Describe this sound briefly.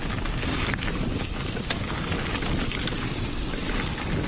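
Mountain bike descending a gravel forest trail at speed: wind buffeting the handlebar camera's microphone, with tyres crunching over stones and the bike rattling and clicking over bumps.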